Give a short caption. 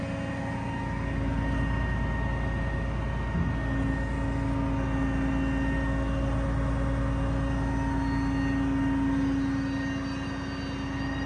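The Freightliner M2 112's Caterpillar diesel engine running steadily.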